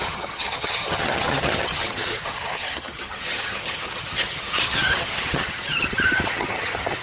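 A pet otter clambering over a person's padded jacket close to the microphone: fabric rustling and claw scrabbling, with a couple of faint short squeaky chirps about four and a half and five and a half seconds in.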